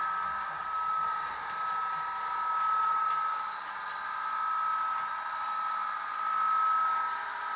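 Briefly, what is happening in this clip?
Diesel railcar engine sound played by a Zimo MX645P22 sound decoder through the small on-board speaker of a Bachmann Class 158 model DMU as it runs, thin and without bass, with a steady high whine and a level that rises and falls slowly.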